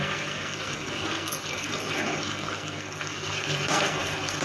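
Steel spoon stirring thick cauliflower gravy in a metal kadai: a steady stirring noise with a few sharp clicks of the spoon against the pan, the loudest about three and a half seconds in.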